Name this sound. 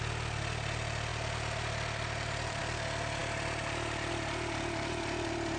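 motorcycle engine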